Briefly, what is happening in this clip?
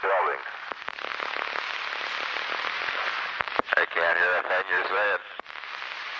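Archival Apollo 1 capsule-to-ground radio transmission.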